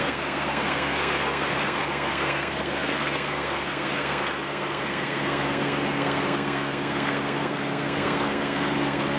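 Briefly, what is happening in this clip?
The ferry boat's engine runs with a steady hum under the rush of water along the hull and wake, and wind on the microphone.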